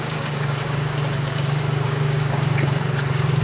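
A small engine running steadily, a low, fast-pulsing drone that grows slightly louder, with faint scattered crackles from the wood fire under a clay pan of banana-leaf parcels.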